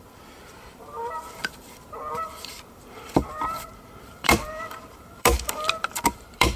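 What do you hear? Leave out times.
Geese honking in repeated calls, mixed with loud, sharp knocks and cracks at irregular intervals.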